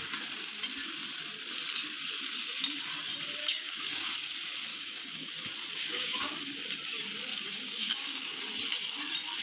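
Bitter gourd peels sizzling steadily as they fry in hot oil in a kadhai, stirred with a metal ladle that scrapes the pan now and then.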